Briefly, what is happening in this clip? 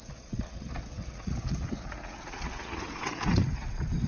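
Steady high-pitched insect chirring.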